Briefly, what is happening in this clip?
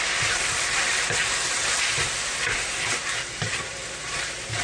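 Mushrooms, shrimp and bell peppers sizzling in a metal wok while a wooden spatula stirs and scrapes them in irregular strokes.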